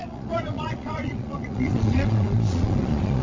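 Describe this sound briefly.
Traffic stopped at a city intersection, with a steady low engine hum and rumble that starts just after a brief silence. Voices and shouting carry over it, recorded on a phone.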